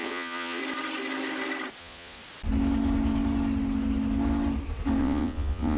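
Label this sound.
steam whistle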